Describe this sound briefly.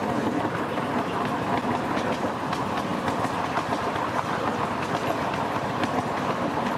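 Miniature steam locomotive and its riding car running steadily along a ground-level track, heard from on board just behind the engine.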